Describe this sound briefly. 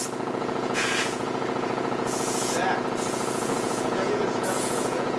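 Compressed air hissing in short bursts from an air hose.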